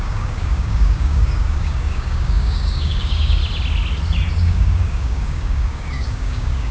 friedhof, binaural, listen with headphones! - friedhof, binaural
binaural, listen with headphones, friedhof niederlinxweiler, st.wendel cemetary, cemetiero, saarland, vögel, auto